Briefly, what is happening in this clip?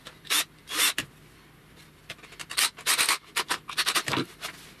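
Laminated plywood pieces being hand-sanded along their edges: short runs of quick rasping strokes with pauses between.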